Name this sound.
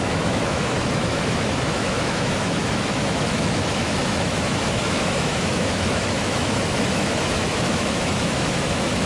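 river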